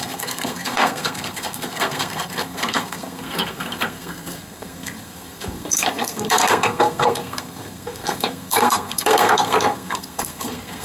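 Light clicks and metallic rattling from a water heater's flexible corrugated burner supply tube and its brass fittings as they are unscrewed by hand from the gas control valve and moved. There is a sharp click about a second in, and two bursts of rattling in the second half.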